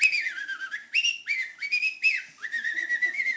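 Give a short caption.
Someone whistling a tune: a run of held high notes that step up and down, some with a fast pulsing flutter, ending with a couple of quick up-and-down swoops.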